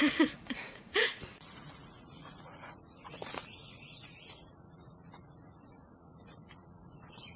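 A voice briefly at the start. About one and a half seconds in, a steady, high-pitched insect chorus takes over and holds level.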